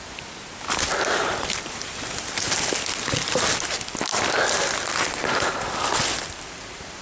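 Dry leaf litter and twigs on a forest floor crackling and rustling under a person's steps and movements, in irregular bursts from about half a second in until about six seconds in.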